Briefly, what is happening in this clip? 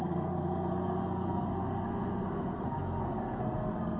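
Honda Gold Wing's flat-six engine running under way on the road, its pitch rising and falling gently with speed.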